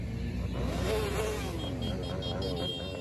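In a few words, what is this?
motorcycle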